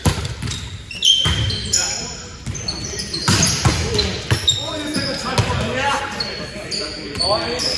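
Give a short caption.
Indoor volleyball being played on a hardwood gym floor: repeated sharp smacks of the ball being hit and landing, short high shoe squeaks, and players' indistinct voices, all echoing in a large hall.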